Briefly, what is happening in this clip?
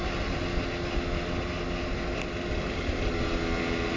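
Lambretta two-stroke scooter engine pulling along at road speed, with wind rushing past. The engine note climbs steadily.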